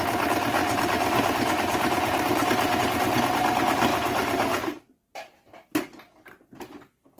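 Singer 1507 electric sewing machine running steadily at speed, sewing an overcast stitch through thick folded fabric. It stops abruptly about four and a half seconds in, and a few light clicks follow.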